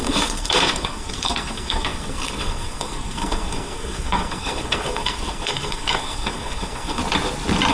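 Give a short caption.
Plastic twist-on wire connectors and electrical wires being handled and tugged while the fireplace is wired: scattered small clicks and rustles.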